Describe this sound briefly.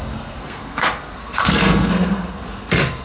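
A basketball bouncing on patio paving slabs.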